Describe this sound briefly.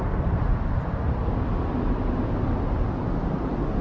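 A car driving in city traffic: steady rumble of tyres, engine and surrounding traffic.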